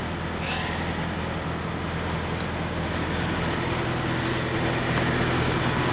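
Steady hum of an idling diesel semi-truck engine, with an even rush of noise from diesel being pumped into the truck's fuel tank.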